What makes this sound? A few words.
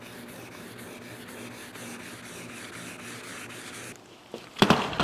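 angle grinder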